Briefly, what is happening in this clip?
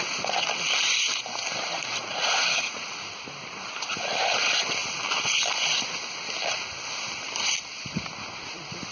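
Tall dry tussock grass swishing and rustling as it brushes against the camera and walkers' legs, in irregular short bursts.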